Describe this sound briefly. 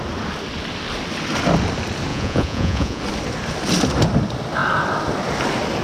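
Small waves breaking and washing up a pebble beach, with gusts of wind buffeting the microphone.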